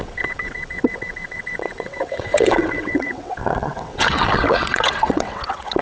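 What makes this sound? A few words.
metal detector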